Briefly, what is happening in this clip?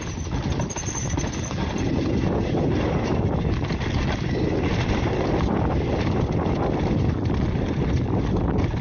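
Hardtail mountain bike descending a rough dirt and rock trail, heard from the rider's helmet: a constant dense clatter and rattle of the bike and its tyres over the ground.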